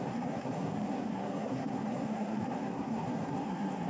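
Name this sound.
machine hum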